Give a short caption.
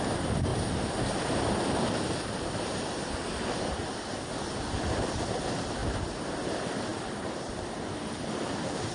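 Snowboard sliding and scraping over packed snow in a steady hiss, with wind noise on the microphone.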